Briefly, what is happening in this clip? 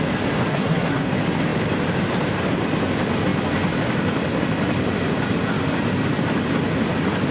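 Freight train cars rolling past at speed: a loud, steady noise of steel wheels on rail with the rattle of the passing cars.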